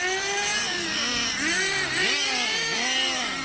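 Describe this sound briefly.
Radio-controlled touring cars running, their motors revving up and down continually as they accelerate and slow around the course, sometimes more than one at once.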